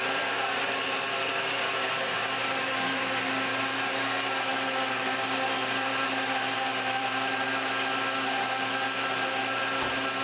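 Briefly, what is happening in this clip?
Countertop blender motor running steadily at a constant pitch, pureeing bananas that are almost smooth with a few chunks still left.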